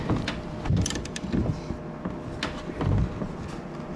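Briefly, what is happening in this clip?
Hand ratchet with a 16 mm socket tightening a bolt: irregular metallic clicks and knocks as the handle is worked.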